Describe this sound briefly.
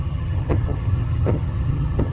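2021 Ford Bronco's engine running low and steady in four-wheel-drive low range as it crawls over a rocky trail, with many short clicks of gravel and stones under the tyres.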